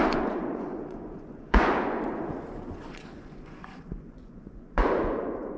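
Three gunshots, the second about a second and a half after the first and the third about three seconds later, each trailing off in a long rolling echo. These are a hunter's shots at a coyote being run by hounds.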